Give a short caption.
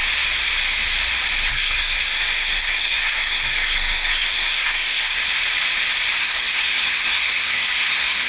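Small waterfall pouring into a rocky plunge pool: a steady hiss of falling water.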